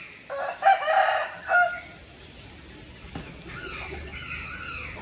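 A rooster crowing once, a loud call in several parts about half a second in; fainter bird calls follow in the second half.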